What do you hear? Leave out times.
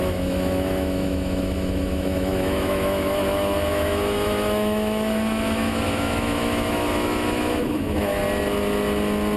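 Racing car's engine heard from inside the cockpit, running hard at speed. Its pitch climbs under throttle and drops sharply several times as the car shifts and slows into corners.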